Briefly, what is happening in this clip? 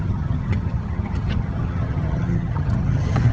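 Motor vehicle engine running nearby.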